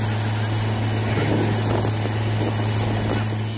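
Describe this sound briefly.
Truck-mounted borewell drilling rig running at a steady, unbroken drone while drilling.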